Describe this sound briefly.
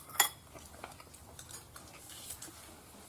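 Sparse, sharp clicks and clinks of tableware as a meal is eaten.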